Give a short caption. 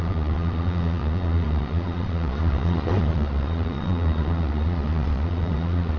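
Interior running sound of a JR West 223 series 2000-subseries motor car: a steady low rumble of wheels and bogies on the rails, with thin steady whines from the Hitachi IGBT VVVF inverter and traction motors.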